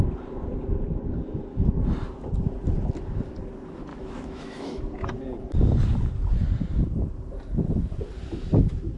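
Wind buffeting the microphone in uneven low gusts, loudest near the start and again about five and a half seconds in, with a few handling knocks and a faint steady hum underneath.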